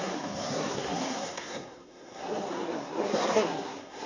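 Sheet of lining paper being worked along a metal straight edge on a wooden pasting table: two long, rough rustling-scraping strokes of about two seconds each.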